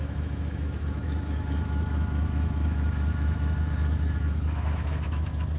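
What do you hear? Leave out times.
1979 Chevrolet C70 grain truck's engine running steadily at idle.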